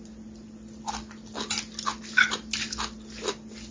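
A metal serving spoon tossing a meat-and-herb salad in a stainless steel bowl: soft, irregular crunches and clicks, starting about a second in.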